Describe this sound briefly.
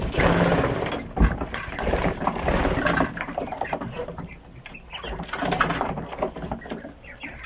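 A flock of young Japanese quail of the white giant ('polar giant') strain calling in many short, scattered chirps.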